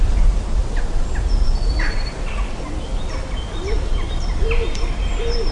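Woodland birds calling: several small birds give short high notes and quick falling chirps, and a low, hoot-like call comes two or three times near the end. There is one sharp tap about four and a half seconds in, over a steady low rumble.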